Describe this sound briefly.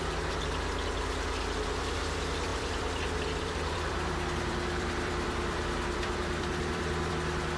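Fishing boat's engine running steadily, a constant low-pitched drone with no change in speed.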